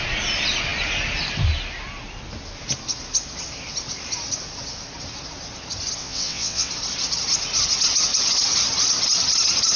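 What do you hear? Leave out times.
Dusk lakeside ambience.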